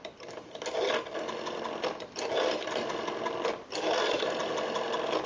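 Stromberg-Carlson 554 rotary telephone dial being wound and released for several digits in turn. Each smooth return ticks out a quick string of pulse clicks, with short pauses between digits while the dial is wound. The smooth return shows the repaired dial is pulsing properly.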